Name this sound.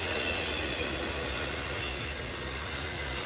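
train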